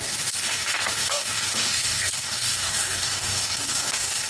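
Green vegetables sizzling as they land in a hot oiled wok, with a steel ladle stirring and knocking sharply against the wok a few times.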